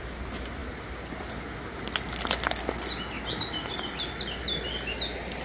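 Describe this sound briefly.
Footsteps crunching through dry twigs and leaf litter on a forest path.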